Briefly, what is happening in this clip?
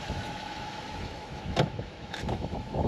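Rumbling handling and wind noise on the microphone while people get into a car.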